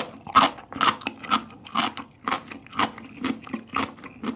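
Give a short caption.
Close-miked biting and chewing of crispy honey-glazed fried chicken.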